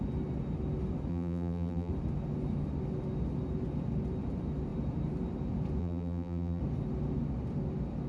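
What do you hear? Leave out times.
Cabin noise of an Airbus A321neo taxiing, its Pratt & Whitney geared turbofan engines running at low taxi power: a steady hum and rumble with a faint constant tone.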